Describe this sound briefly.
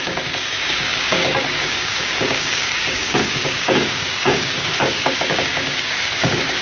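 Diced chicken breast and chopped onions sizzling in a hot frying pan, with a wooden spatula stirring and knocking against the pan in many short strokes.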